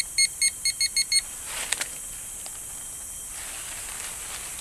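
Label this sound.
metal detector pinpointer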